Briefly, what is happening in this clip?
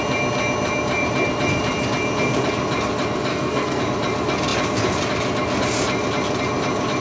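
Running noise of a VIA Rail F40PH-2 diesel locomotive heard from inside its cab: a steady drone with a few steady whining tones, and the wheels clicking over the rail joints.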